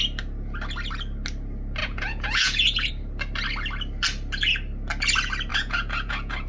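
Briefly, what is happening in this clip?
Pet budgerigars chirping and squawking in short, irregular calls with bursts of rapid chatter, the excited calling of budgies greeting their owner.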